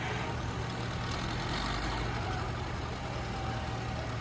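Tractor engine running steadily, with a brief louder rush of noise about two seconds in.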